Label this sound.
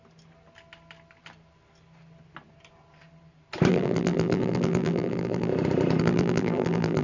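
chainsaw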